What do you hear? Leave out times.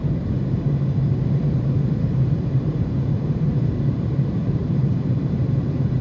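Steady cabin noise of a Boeing 737-900 heard from a seat over the wing on approach: its CFM56-7B turbofan engines and the airflow over the fuselage make a constant deep rumble, with faint steady tones above it.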